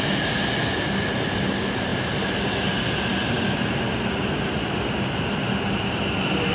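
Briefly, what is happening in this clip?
E7-series Shinkansen train moving along the platform: steady rolling and running noise, with a high wheel squeal that slides slowly down in pitch.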